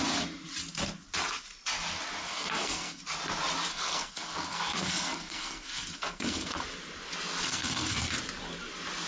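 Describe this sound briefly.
Wet concrete tipped and scraped out of a plastic bucket into a rebar form, in a run of irregular slides, scrapes and knocks.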